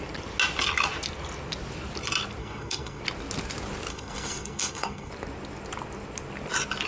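Close-up eating sounds of soft glutinous rice with durian in coconut-milk sauce: wet mouth smacks and slurps, scattered clicks, and a few light taps of a metal fork on a ceramic plate. A short hummed 'mm' comes at the very start.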